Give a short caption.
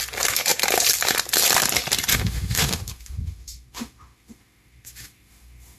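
A shiny foil baseball-card pack wrapper being torn open and crinkled.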